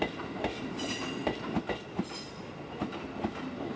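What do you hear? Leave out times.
A JR 211 series electric multiple unit rolls slowly past as it pulls into the station.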